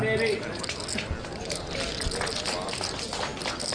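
The tail of a man's commentary, then a quiet card room with faint, scattered clicks of poker chips.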